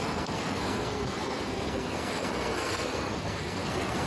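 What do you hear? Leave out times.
Small sea waves washing against the shore, a steady rushing wash, with some wind on the microphone.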